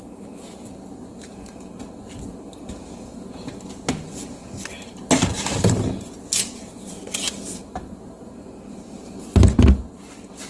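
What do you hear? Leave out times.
Scattered knocks, thumps and rustles of food and containers being handled beside a glass blender jar.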